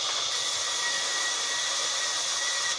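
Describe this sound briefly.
Large vertical band saw running and ripping a timber plank lengthwise, a steady loud hiss of the blade through the wood.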